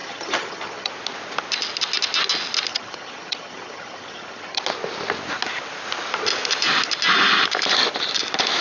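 Japanese quail moving about on newspaper: scattered sharp taps from its feet and beak, with two stretches of paper rustling, about two seconds in and again around seven to eight seconds.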